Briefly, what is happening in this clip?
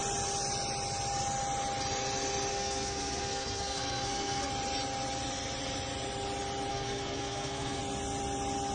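CNC router spindle running while its bit carves wavy grooves into a wooden board: a steady tone over continuous cutting noise.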